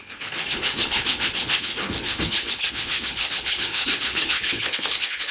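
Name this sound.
sanding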